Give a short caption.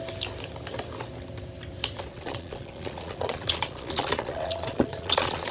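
A hand rummaging in a cardboard box of small chocolate graham crackers, giving irregular crinkling clicks, along with a child chewing them.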